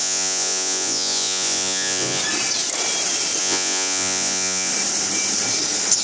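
Automatic carton packing machine on a bottled-water line running: a steady high hiss of machinery, with a falling squeal about a second in and two sharp clicks, near the middle and near the end.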